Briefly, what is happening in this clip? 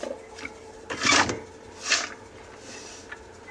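Rubbing and knocking from a handheld camera being moved around.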